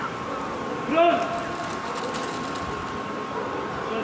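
A single short shouted call, a drill command, about a second in, over a faint steady high hum. No rifle shot is heard.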